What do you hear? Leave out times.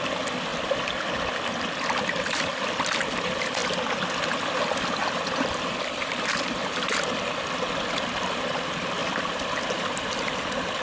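Shallow creek water running steadily while muddy sediment and water are swirled in a plastic gold pan.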